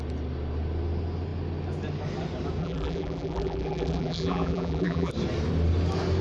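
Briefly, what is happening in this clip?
2007 New Flyer D40LFR city bus's diesel engine idling steadily, heard inside the cabin.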